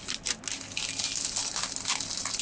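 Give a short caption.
A steady low hum.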